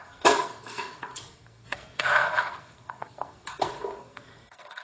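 A kitchen knife scraping chopped tomatoes and chillies off a cutting board into a steel pot, clinking against the pot several times. It cuts off suddenly near the end.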